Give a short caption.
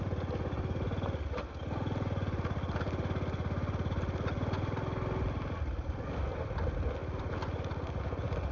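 Motorcycle engine running at low speed while riding over a rough dirt track.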